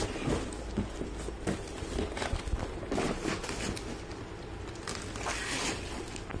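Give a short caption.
Cardboard packaging being handled: scattered knocks and rustles as a boxed sampler is shifted in its shipping carton.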